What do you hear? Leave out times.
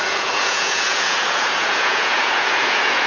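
Intercity passenger train with an electric locomotive passing through a station: a steady rush of wheels on the rails as the coaches go by.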